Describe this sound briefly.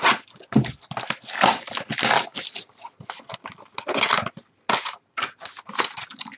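Trading-card packaging being torn open and crinkled by hand, with the cards handled, in irregular spells of tearing and rustling broken by short pauses.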